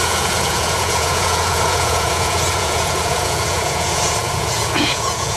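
Combine harvester running steadily while cutting wheat: a constant low engine hum under a broad, even mechanical rush. A brief sharp sound cuts through about four and a half seconds in.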